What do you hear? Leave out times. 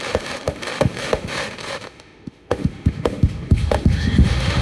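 Aerial fireworks going off.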